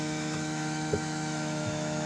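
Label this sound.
motor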